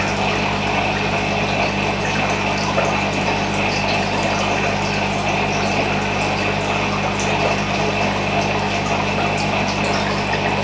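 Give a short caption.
Aquarium filter pump running steadily: a low hum under a constant wash of moving water.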